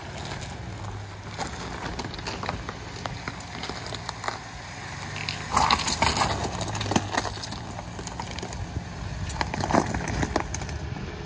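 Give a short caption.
GMC Yukon SUV crawling slowly over loose rocks and gravel: a steady low engine rumble.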